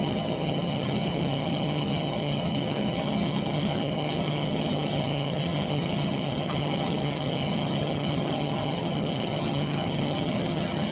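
Heater running: a steady rushing noise with a thin, high, steady whine through it.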